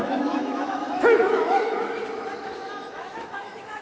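Crowd chatter and shouting voices in a large hall, with a sudden louder shout about a second in, then dying down.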